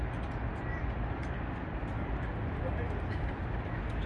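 Steady drone of road traffic, with a low rumble underneath and no single vehicle standing out.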